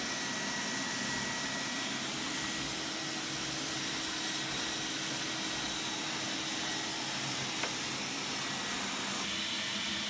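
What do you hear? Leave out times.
A 2001 Zelmer Wodnik 619.5 water-filter vacuum cleaner running steadily while washing a carpet, drawing through its spray-extraction nozzle.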